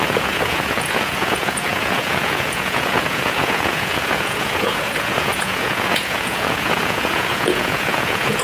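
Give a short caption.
Steady rain-like hiss, like rain falling on a surface, with scattered faint drip-like clicks.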